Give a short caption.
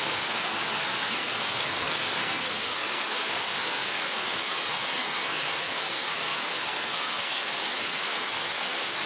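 Heavy rain falling on trees and ground with a steady hiss.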